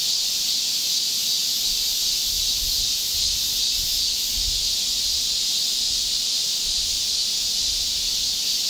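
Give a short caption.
A steady high-pitched insect chorus outdoors: an even hiss with a faint rapid pulsing, unchanging throughout.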